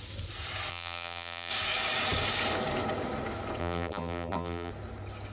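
Water poured from a plastic measuring jug onto rice toasting in hot olive oil in a stainless steel pot, setting off a loud sizzling hiss that swells over about two seconds and then dies away. Two short sharp clicks come near the end.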